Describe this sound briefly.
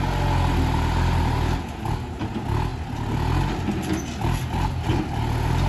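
Farm tractor's diesel engine running under load as it pulls a disc plough through dry soil, a steady drone that swells and eases as the tractor works back and forth.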